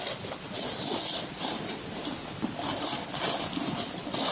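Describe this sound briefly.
A Samoyed chewing and tearing a Dairy Queen paper wrapper: irregular crinkling, rustling and ripping of paper mixed with gnawing.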